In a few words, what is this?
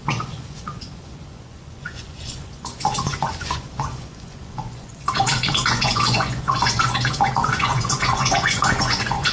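dripping liquid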